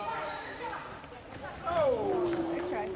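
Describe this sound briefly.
Sounds of a basketball game in a gymnasium: a ball bouncing on the hardwood court and sneakers squeaking, with players and spectators calling out, all echoing in the large hall.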